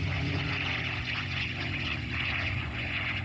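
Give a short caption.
Piston-engine World War II fighter plane droning in flight.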